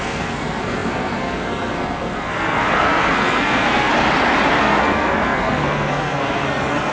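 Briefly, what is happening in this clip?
Street traffic with city buses and cars driving past, slowly growing louder.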